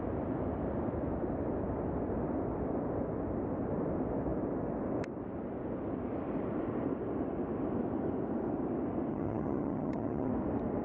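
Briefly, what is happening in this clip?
Military jet taking off.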